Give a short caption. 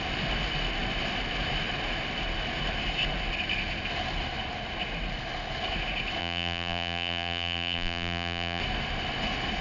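Motorcycle riding at road speed, its engine under the rush of wind over the microphone.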